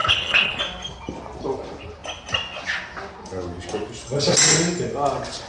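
A dog whining with high, thin cries, then one sharp, loud bark a little past halfway, over people talking.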